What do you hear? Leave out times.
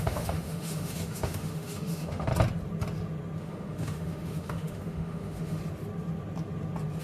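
A wire whisk stirring and scraping in a stainless steel saucepan, working milk into a flour roux for béchamel sauce, with scattered sharper clinks of the whisk against the pan over a steady low hum.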